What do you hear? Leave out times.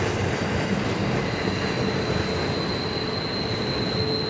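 CSX double-stack container train's freight cars rolling past steadily.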